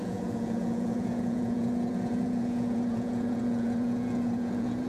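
A steady motor or engine hum at a constant pitch that creeps slightly higher, with a second tone joining near the end.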